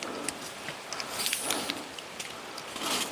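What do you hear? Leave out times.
Irregular rustling and crunching footsteps on a rough trail.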